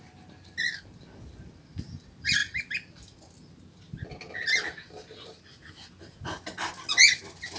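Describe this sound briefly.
Aviary birds calling.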